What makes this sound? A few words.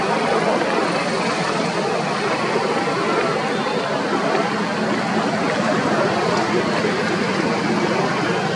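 ambient noise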